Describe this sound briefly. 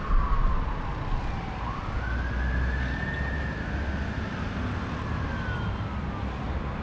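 A siren wailing.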